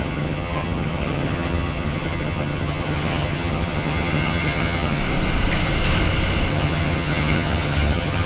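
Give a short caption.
Demolition excavator with a hydraulic concrete crusher working into a building: steady diesel engine and hydraulic noise.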